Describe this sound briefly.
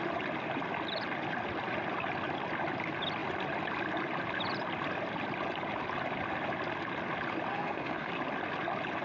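Steady gentle trickling of a small stream of water.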